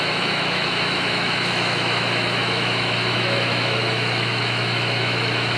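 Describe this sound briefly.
New York City subway train standing in the station with its equipment running, giving a steady low hum.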